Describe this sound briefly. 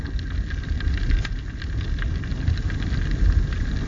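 River current rushing over a rocky, gravelly riverbed, heard from a camera underwater: a low rumble that swells and ebbs, with scattered knocks.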